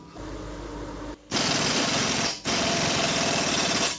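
Pneumatic impact wrench hammering in two bursts of about a second each, with a brief pause between, tightening bolts on a car's wheel hub during reassembly after a ball joint replacement.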